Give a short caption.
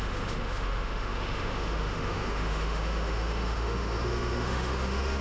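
A bus's engine running with a heavy, steady low rumble and road noise, heard from inside the front cabin.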